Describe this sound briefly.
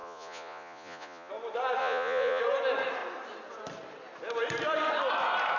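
High-pitched shouts from players and spectators in an echoing indoor sports hall, with several sharp thuds of a futsal ball being kicked.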